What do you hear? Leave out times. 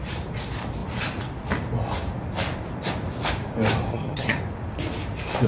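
A person moving about.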